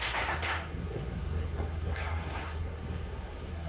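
Short bursts of rustling as a fresh lettuce wrap is handled and folded, loudest in the first second, with a weaker burst a couple of seconds in, over a steady low hum.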